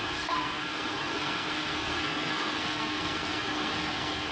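Bicycle rollers (Elite Arion Mag parabolic rollers) whirring steadily under a road bike's tyres as the rider pedals, with a steady hum. Two brief knocks come within the first half second.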